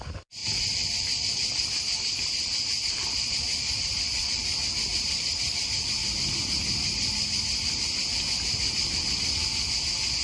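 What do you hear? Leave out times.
Cicadas buzzing in a steady, continuous high-pitched chorus.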